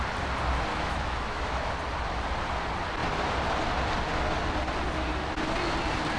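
Heavy cloudburst rain drumming steadily on the roof of a covered riding arena, a loud even hiss with a low rumble underneath.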